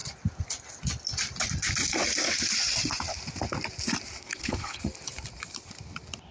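Hoofbeats of a ridden horse cantering past on grass, with a hiss as it goes by; loudest about two to three seconds in, then fading as the horse moves away.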